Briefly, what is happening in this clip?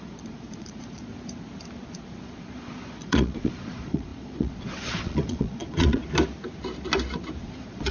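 Hands fitting a power supply board into an aluminium enclosure and pressing it down onto brass headers: scattered clicks, taps and scrapes of the board and the metal case being handled.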